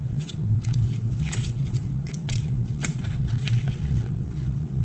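Paper pages of an instruction booklet rustling as they are flipped, a string of short crisp rustles and crackles over a steady low hum.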